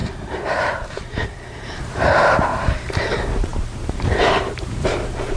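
A woman's heavy breaths out from exertion, soft puffs a couple of seconds apart, the strongest about halfway through.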